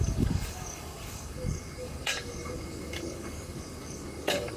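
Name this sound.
steel bowl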